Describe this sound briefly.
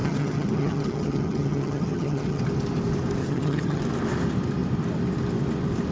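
Steady cabin noise inside an Airbus A330-300 taxiing, its wing-mounted jet engines running at taxi power: a low, even rumble with a constant hum.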